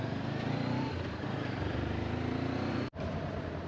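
Honda CB400X motorcycle's parallel-twin engine running under way, its pitch climbing slightly, with the sound cutting out for an instant about three seconds in.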